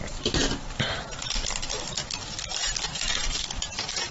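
Foil wrapper of a Panini Chronicles baseball card pack torn open by hand: a sharp rip at the start, then irregular crinkling and rustling as the wrapper is peeled back and the cards slid out.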